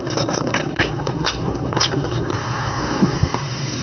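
Close-miked biting and chewing on a chicken drumstick, a scatter of small wet clicks, for about two and a half seconds. Then iced cola is poured into a glass, fizzing with a steady hiss until the end.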